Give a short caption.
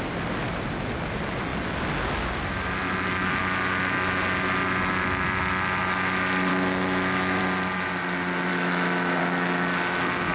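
Paramotor engine and propeller running at a steady pitch.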